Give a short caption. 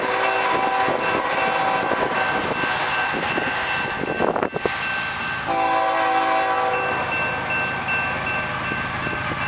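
Multi-chime air horn of an approaching BNSF ES44AC locomotive sounding for the grade crossing.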